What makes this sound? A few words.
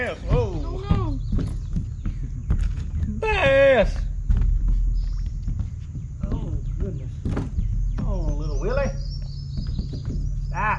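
fish splash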